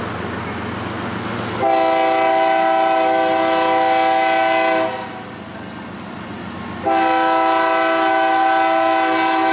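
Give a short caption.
Multi-note air horn of Ferromex GE ES44AC locomotive 4672, a horn taken from a series-45 locomotive.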